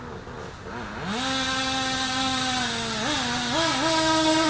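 Small radio-controlled model engine revving up about half a second in, its pitch rising, then blipping up and down a few times before dropping off sharply near the end.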